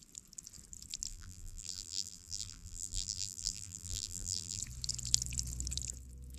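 Thin stream of water running out of the end of a black plastic hose and splashing onto stones: a fine, crackling patter that grows louder about a second in, over a low rumble.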